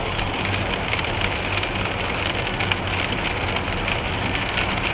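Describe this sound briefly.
Steady road and tyre noise heard from inside a car's cabin at motorway speed, about 120 km/h, on a wet road, with a low engine hum underneath.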